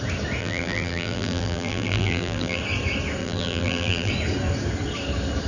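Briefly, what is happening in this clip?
Forest ambience.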